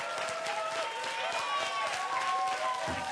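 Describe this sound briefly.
Audience applauding, with voices calling out and cheering over the clapping.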